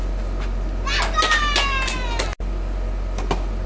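A child's voice gives one long, high call, slowly falling in pitch, starting about a second in and lasting over a second, with a few sharp ticks of play around it. The sound drops out for an instant right after the call.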